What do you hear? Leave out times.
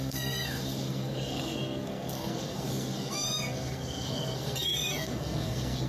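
Kittens meowing.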